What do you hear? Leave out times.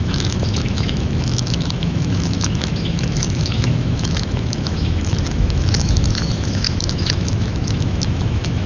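A cat chewing a dead chipmunk.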